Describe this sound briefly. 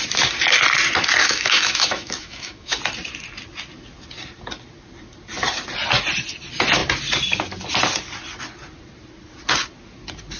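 A paper greeting-card envelope being torn open by hand: rips and crinkles of paper in two spells, with a pause between them.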